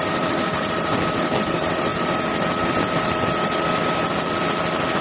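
Helicopter running steadily, heard from aboard: a dense rotor noise with a rapid fine chop and a constant high turbine whine.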